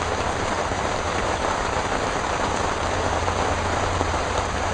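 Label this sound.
rain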